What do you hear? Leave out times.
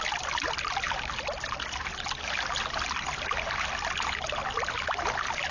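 Rocky mountain stream rushing over boulders and cobbles: a steady wash of running water with many small splashes.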